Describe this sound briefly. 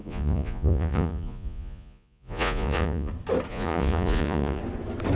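Automatic sliding doors of a 1999 Otis roped hydraulic elevator closing after a floor button press, with a series of clicks and clunks.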